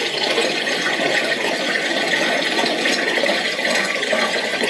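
Water draining out of a stainless steel kitchen sink down a newly installed basket strainer: a steady rush of water, part of a leak check on the new drain.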